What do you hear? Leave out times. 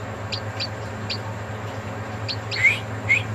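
Newly hatched chicken chicks peeping.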